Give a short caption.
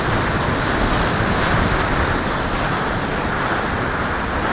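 Electric motor and propeller of a HobbyKing Skyfun foam RC plane whining in flight, heard through the on-board camera under heavy wind rush.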